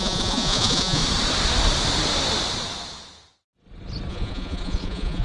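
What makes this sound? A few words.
outdoor ambience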